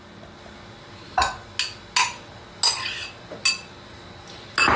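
Metal spoon clinking and scraping against a ceramic bowl and clay tagine pot while grated tomato is spooned out: about five sharp clinks, then a louder clatter near the end.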